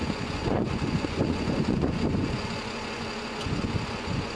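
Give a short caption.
A motor vehicle engine idling steadily.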